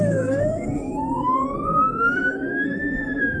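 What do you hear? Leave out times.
Ambulance siren on a slow wail.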